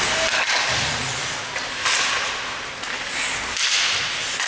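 Ice hockey play on a rink: sharp clacks of sticks and puck, four of them spread over a few seconds, over the scraping hiss of skates on the ice.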